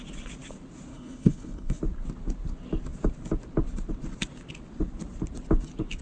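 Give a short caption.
Fingertips pressing and working clay into a small silicone mould: faint, irregular soft taps and rubbing clicks.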